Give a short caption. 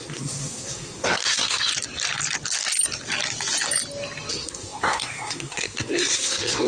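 Irregular rustling and clattering of small objects being handled.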